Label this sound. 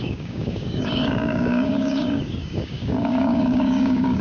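lion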